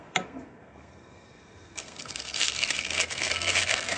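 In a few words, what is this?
paper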